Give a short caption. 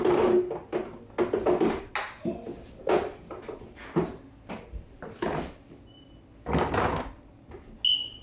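Irregular knocks, thuds and clatters of food containers, shelves and drawers being handled as a refrigerator is emptied.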